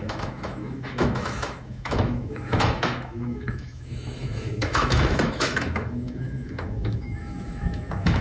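A house's front door being unlatched and pulled open, with a string of knocks and clicks and a loud thunk about halfway through.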